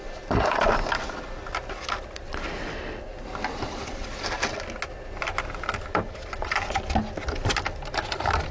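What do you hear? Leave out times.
Clear plastic blister pack of a sight set being pried apart and handled in gloved hands.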